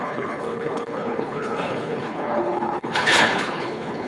Muhlenberg College Hillel, West Chew Street, Allentown, PA, USA - Inside Moyer Hall
Bell tower from inside Moyer Hall